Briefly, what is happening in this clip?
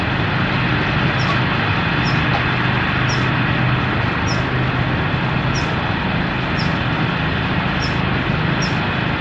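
Steady outdoor background noise.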